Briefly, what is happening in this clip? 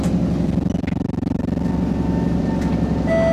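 Steady low hum of an MRT train car's equipment, with a few light clicks.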